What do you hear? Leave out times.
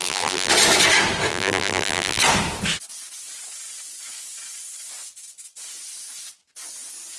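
Spatula scraping excess half-cured body filler off a car's wheel-arch edge in quick repeated strokes. The filler has set but still cuts easily.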